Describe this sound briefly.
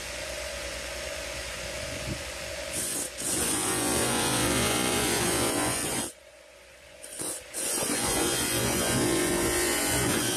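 Motor-driven grinding wheel running steadily.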